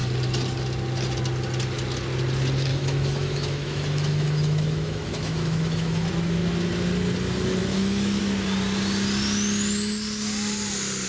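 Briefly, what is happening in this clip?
Diesel pulling-tractor engine revving.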